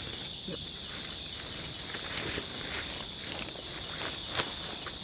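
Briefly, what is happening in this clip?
Steady high-pitched chorus of crickets or similar insects, with faint scattered clicks and knocks underneath.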